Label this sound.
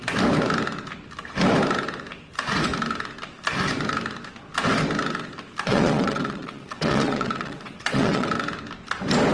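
pull starter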